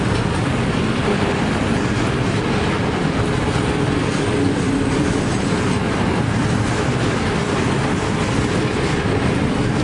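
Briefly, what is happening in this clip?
Loaded freight wagons rolling past close by: a steady rumble of steel wheels on the rails with a dense clickety-clack of the wheelsets.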